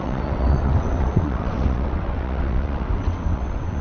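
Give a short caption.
Electric low-floor tram pulling away from a stop, heard over steady, continuous road traffic.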